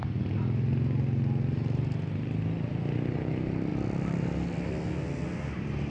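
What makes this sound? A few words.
motorcycle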